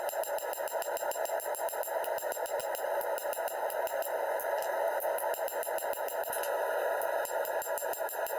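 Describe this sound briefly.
Hand hammer striking a red-hot steel sword blade on an anvil in a fast, even run of blows while the bevels are forged toward the tip.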